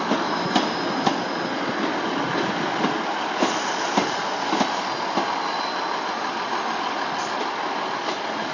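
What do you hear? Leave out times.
Diesel multiple unit approaching and running past close by, its engines and wheels giving a steady rumble that builds as it nears. As it passes.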